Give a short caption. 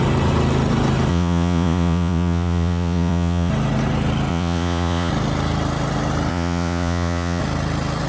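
Toro ProCore 648 walk-behind greens aerator running with its slicer tine head working, a steady engine note with a regular low pulse.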